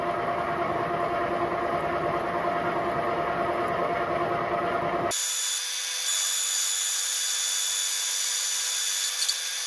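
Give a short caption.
Elliott Victoria V2 milling machine running, its long helical-fluted cutter milling a thick steel plate: a steady machining noise with a constant whine.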